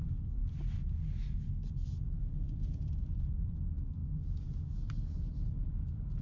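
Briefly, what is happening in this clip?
Low in-cabin rumble of a 2022 Kia K8 with its 2.5-litre four-cylinder petrol engine and 8-speed automatic, pulling away and driving in town.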